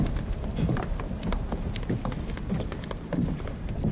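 Footsteps on the wooden plank deck of a cable suspension footbridge: uneven knocks and clunks of boards under two people walking.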